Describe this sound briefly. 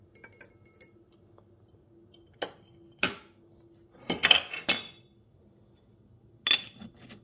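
Dry dog kibble being scooped out of a glass clamp-lid storage jar: scattered clinks and rattles of the scoop and kibble against the glass.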